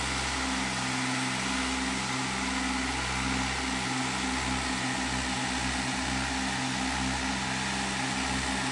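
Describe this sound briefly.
Diesel engines of a John Deere 5050D and a Swaraj 735 tractor running hard under heavy load in a tug-of-war.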